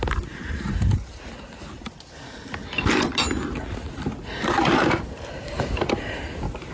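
A metal bolt latch on a wooden field gate worked by hand: one sharp, loud clack a little before three seconds in, then a shorter rattle of the gate about a second and a half later.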